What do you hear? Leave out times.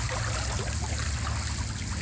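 Inflowing water churning and trickling at the surface of a sea crab pond: a steady rush of water with many small splashes, over a steady low hum.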